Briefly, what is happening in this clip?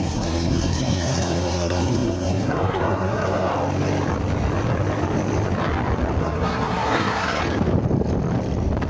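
Motorcycle engine running steadily while riding, with wind rushing over the microphone.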